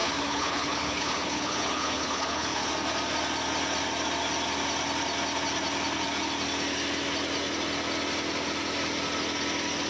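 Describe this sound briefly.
The small motor of a miniature model thresher machine running steadily while it threshes grain, a humming whine whose pitch wavers slightly.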